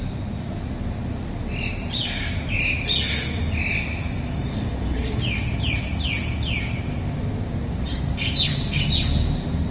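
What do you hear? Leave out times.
Small birds chirping faintly in several short runs of quick chirps, some falling in pitch, over a low steady hum.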